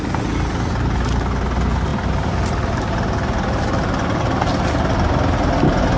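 A parked minibus's engine idling steadily, a low continuous rumble.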